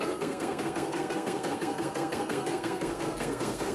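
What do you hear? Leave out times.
CNY E900 computerised embroidery machine stitching a design: a fast, even rattle of needle strokes, with a faint whine that rises and falls now and then as the hoop moves.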